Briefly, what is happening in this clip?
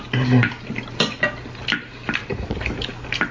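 Spoons clinking and scraping on dinner plates while people eat: a scatter of short, sharp clicks.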